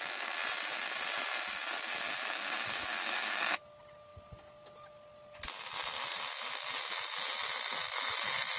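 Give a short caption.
MIG welding on quarter-inch steel plate.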